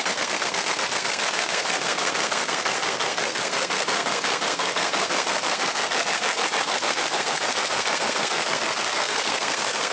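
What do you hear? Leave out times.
Fiber laser engraving a steel sledgehammer head: a fast, steady crackling of rapid pulses as the beam scans across the metal.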